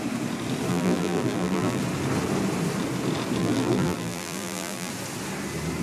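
Loud rushing, rumbling noise on the deck of a sport-fishing boat at sea, a mix of engine, water and wind. It swells for a few seconds and eases about four seconds in, leaving a low steady hum.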